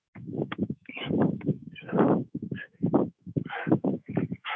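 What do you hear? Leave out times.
Heavy, effortful breathing in short, irregular gasps and exhalations from people exercising hard through jumping lunges, push-ups and sit-ups. The audio is choppy, cutting to silence between breaths as video-call audio does.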